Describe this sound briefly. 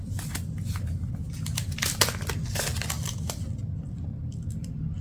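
Crinkling and rustling from hands handling small plastic craft items.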